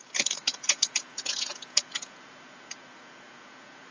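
Foil wrapper of a hockey trading-card pack crinkling and crackling in quick, irregular bursts as it is torn open and peeled away from the cards, for about two seconds. Then faint room tone with one soft tick.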